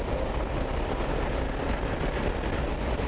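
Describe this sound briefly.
Single-turbo BMW 335i's turbocharged inline-six running hard on a race track, a loud steady engine and road rumble whose pitch rises and falls gently without big rev sweeps.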